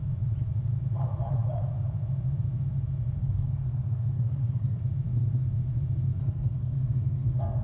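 A steady low rumble picked up by an outdoor webcam microphone, with two short, louder mid-pitched noises about a second in and again near the end.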